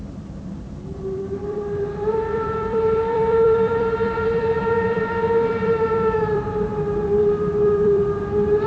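Steam locomotive whistle sounding one long blast that starts about half a second in, its pitch rising a little at first and then holding for some eight seconds; a second blast begins near the end. Under it runs the low rumble of the locomotive working hard to start its train.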